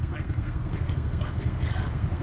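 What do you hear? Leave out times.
Off-road vehicle engine running steadily with a low drone.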